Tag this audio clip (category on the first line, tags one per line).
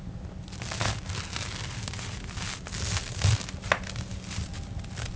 Sound effects > Natural elements and explosions
FR-AV2
halloween
NT5
Rode
spider-web
spooky
Tascam
web
webbing